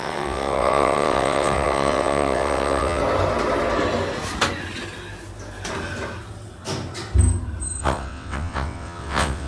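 Passenger lift travelling between floors: a steady whir and low rumble that fades partway through. Near the end comes a loud thump, with several sharp clicks around it.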